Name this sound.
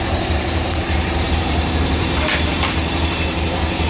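hum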